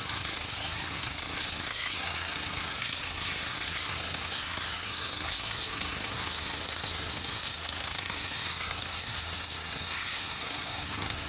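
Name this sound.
feed mill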